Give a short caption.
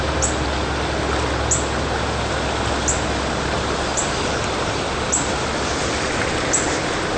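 Steady outdoor creek ambience, an even hiss.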